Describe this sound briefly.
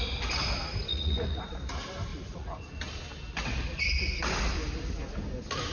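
Badminton shoes squeaking in many short chirps on a wooden court floor, mixed with sharp racket-on-shuttlecock hits and footfalls echoing in a large hall, with background voices.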